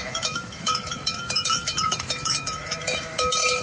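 Bells worn by a moving flock of sheep clanking irregularly, several bells of different pitches ringing out at once, busier near the end.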